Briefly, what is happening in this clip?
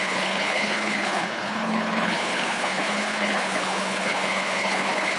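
Pickup truck doing a burnout: the engine is held at high revs while the rear tyre spins on the pavement, making a loud, steady mix of engine and tyre noise.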